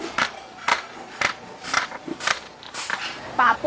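Irregular sharp clicks and snaps of a second-hand toy's hard plastic and metal parts being pried and worked apart by hand, about a dozen in a few seconds. The parts are stuck tight and hard to separate.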